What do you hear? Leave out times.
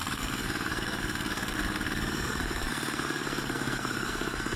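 Single-cylinder diesel engine of a Kubota walking tractor running with a fast, even chug, its pitch shifting a little as it strains to pull a loaded trailer out of mud.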